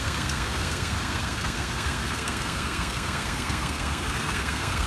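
Steady splashing of a large public fountain's falling water, with a low rumble underneath.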